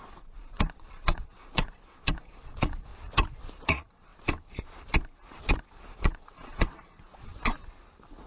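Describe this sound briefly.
Ice chisel (spud bar) chopping into lake ice.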